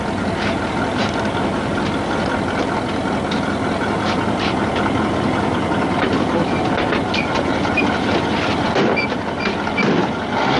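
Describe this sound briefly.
Ambulance siren winding up from low pitch into a rising and falling wail, after two loud bangs. Before that, a steady background hum with scattered small clicks.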